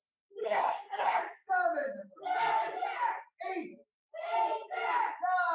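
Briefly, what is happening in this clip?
A class of young martial arts students shouting in unison.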